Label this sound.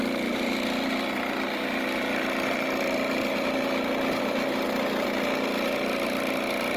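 vibratory tumbler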